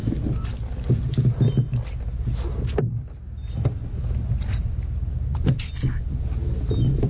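A baitcasting reel being wound in over a steady low rumble. About three seconds in the rumble drops, and sharp clicks and knocks follow as the squid jig is lifted out and handled.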